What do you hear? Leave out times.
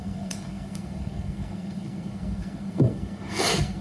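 Small handling noises from work on a Hornby 9F model locomotive.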